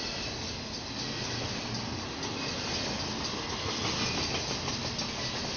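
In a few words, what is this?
freight train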